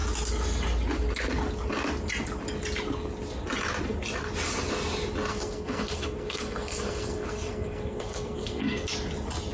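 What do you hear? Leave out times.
Close eating sounds: chewing and crunching of a rice meal eaten by hand, with soft clicks of fingers and utensils on ceramic plates.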